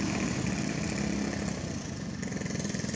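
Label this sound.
engine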